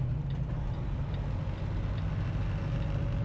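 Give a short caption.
Semi truck's diesel engine running steadily under way, heard from inside the cab, a constant low drone.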